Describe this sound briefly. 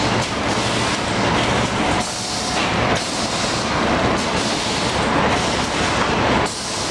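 Automatic side-sealer shrink-wrapping machine running, a steady mechanical din with a low hum.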